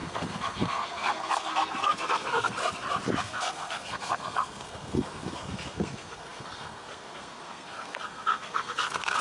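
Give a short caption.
Two dogs, a Working Mastiff pup and a bull 'n terrier, panting in quick, rapid bursts of breath while running.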